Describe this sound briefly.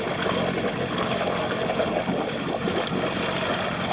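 Water sloshing and splashing against a boat's hull, stirred up by a hooked tuna held alongside, over the steady hum of the boat's engine.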